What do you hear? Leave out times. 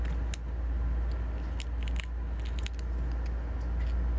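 Small freshwater crab shells clicking and cracking as they are pulled apart by hand.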